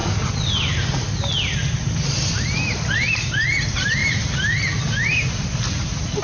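Infant macaque crying: two high falling squeals, then a run of about six short rising-and-falling whimpers at roughly two a second, over a steady low background hum.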